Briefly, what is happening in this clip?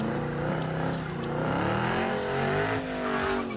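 A car engine held at high revs, its pitch rising and falling over and over, while the tires squeal and spin against the pavement during a donut.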